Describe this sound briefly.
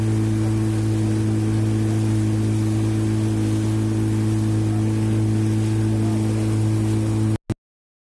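Motor yacht's engine running at a steady cruising speed, a loud, even drone with the rush of the boat moving through the water.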